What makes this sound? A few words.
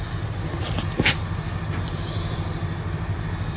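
outdoor ambience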